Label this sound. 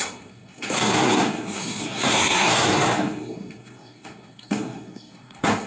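electric drill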